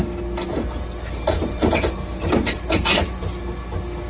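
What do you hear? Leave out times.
Clicks and knocks of hands working parts inside an opened dialysis machine's hydraulics, over a steady low hum from the machine.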